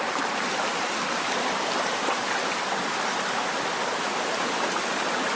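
Shallow stream water running over rocks, a steady rush, with one brief click about two seconds in.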